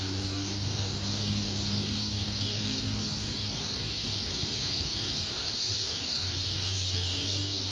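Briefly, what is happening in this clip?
Traffic waiting at a busy city intersection, engines idling with a low steady hum, under a dense, continuous high chatter from a large flock of birds gathering to roost.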